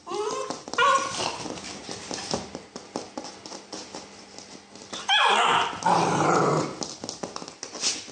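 A 9-week-old Rottweiler puppy barking: a few short calls around half a second in, then the loudest bark, falling in pitch, about five seconds in.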